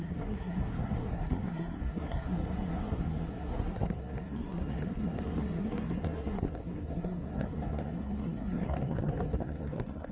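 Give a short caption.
Steady wind rush and tyre-on-asphalt noise from a road bicycle riding at speed, picked up by a camera mounted on the bike.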